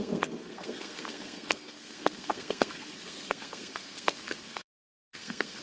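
Dry fallen leaves rustling and crackling underfoot, with many irregular sharp ticks and snaps. The sound cuts out completely for about half a second just after four and a half seconds in.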